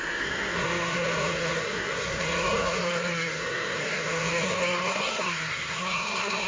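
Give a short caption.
A 5-inch FPV quadcopter's brushless motors and propellers whining as it flies, heard from the onboard camera; the pitch swoops up and down constantly as the throttle is punched and eased through turns and dives.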